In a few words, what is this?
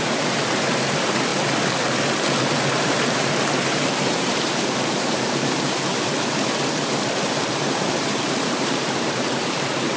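creek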